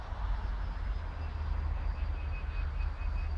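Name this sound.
wind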